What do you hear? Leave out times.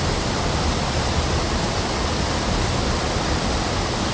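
Steady, unchanging rushing noise, an even hiss spread across all pitches with a low rumble beneath.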